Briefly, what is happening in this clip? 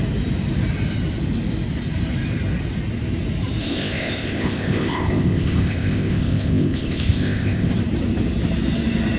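Double-stack container freight cars rolling past close by.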